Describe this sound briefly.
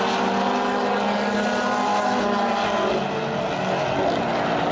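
Several Mini Stock race cars racing around a paved oval, their engines layered together. The engine pitch rises and falls in slow waves as the cars come past and move away.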